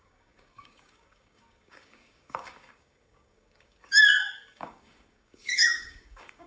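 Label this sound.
dog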